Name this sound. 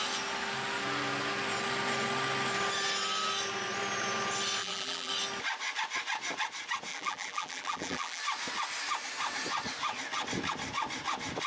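saw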